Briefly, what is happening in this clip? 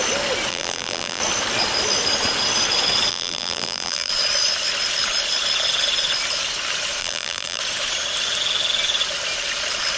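Night-singing crickets: high pulsing trills that come and go in long spells.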